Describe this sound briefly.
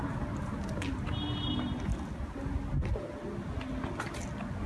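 Outdoor city ambience: a steady low rumble of distant traffic.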